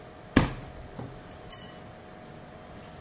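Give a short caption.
Clear glass mixing bowl knocking and clinking as bread dough is turned and pressed in it by hand: about eight scattered sharp clinks.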